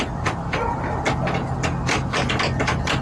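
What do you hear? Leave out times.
Chickens pecking at a hard surface close to the microphone.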